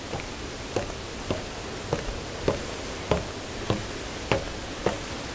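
Footsteps going down concrete stairs at an even walking pace, about ten steps roughly 0.6 seconds apart, over a steady hiss.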